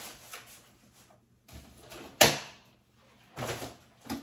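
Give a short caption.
Household things being handled and moved.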